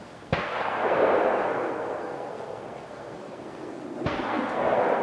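Two rifle shots about four seconds apart. Each is a sharp crack followed by a long rolling echo that swells and then fades.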